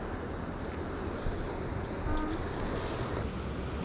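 Sea waves washing against shore rocks, with wind rumbling on the microphone.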